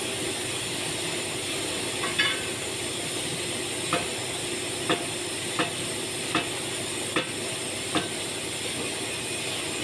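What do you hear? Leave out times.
Steady hum of factory machinery.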